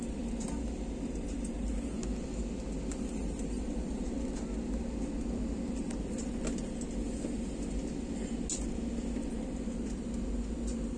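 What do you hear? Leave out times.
Cabin noise of an Airbus A320-family airliner taxiing: the jet engines at low thrust and the wheels rolling give a steady low rumble with a constant hum.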